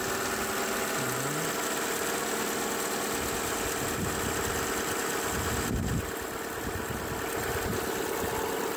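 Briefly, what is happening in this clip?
Mazda Demio's 1.3-litre four-cylinder petrol engine idling steadily, heard with the bonnet open.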